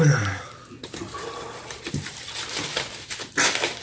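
A man gives a short groan falling in pitch just after the start, and about three and a half seconds in a sharp, loud burst of breath: reactions to the burn of a super-hot pepper chip.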